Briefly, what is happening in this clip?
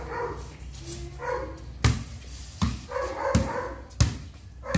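A basketball dribbled hard on concrete, a quick run of sharp bounces during cone drills, with a dog whining and barking over it again and again.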